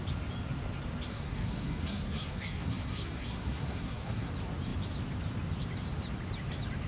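Birds chirping in short, quick calls several times a second over a steady low outdoor rumble.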